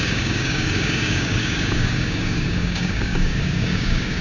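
Motorcycle engines idling steadily, a low even hum with a faint hiss over it.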